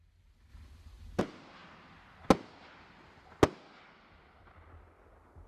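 Triple-break artillery shell from a fireworks cake bursting in the air: three loud bangs about a second apart, each followed by a noisy tail that fades out.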